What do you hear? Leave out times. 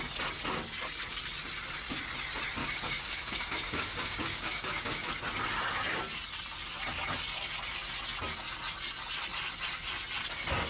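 Steady hiss of water spraying from a grooming-tub hose nozzle onto a wet husky's thick coat and the tub's grated floor as the dog is rinsed.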